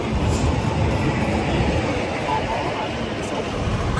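Steady rumble of wind and road noise from riding in a moving open-sided passenger cart, with air buffeting the microphone.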